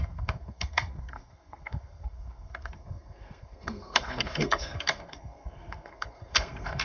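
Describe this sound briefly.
Irregular metal clicks and taps from a hex key seeking and turning the mounting screw of a kickstand under an e-bike frame. The clicks come in short clusters.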